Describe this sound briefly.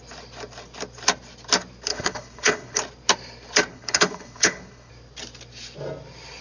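Sharp, irregular clicks and clacks of the plastic shift coupling (splutch) and shifter parts of a top-load washer being worked by hand on the splined drive shaft.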